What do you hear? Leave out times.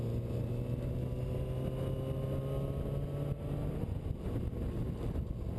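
Yamaha R6's inline-four engine running under way, heard from a camera mounted on the bike with road and wind noise.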